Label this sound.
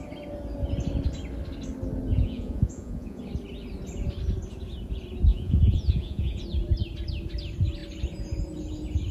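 tornado siren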